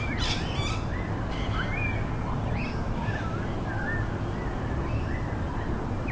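Birds calling: a run of short whistled notes that rise and fall, with a couple of brief harsh, scratchy calls about half a second in.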